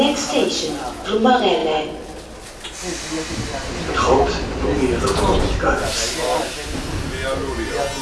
Soundscapes > Urban
Tbilisskoe Metro
A metro train in Tbilisi travelling several stations. Recorded by Zoom H1n from the inside of the car.
announcement, field-recording, Georgia, Georgian, metro, platform, rail, railway, railway-station, station, subway, Tbilisi, train, train-station, transport, tube, underground